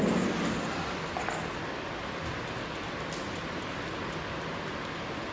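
Steady background hiss of room noise, with one brief low sound just after the start.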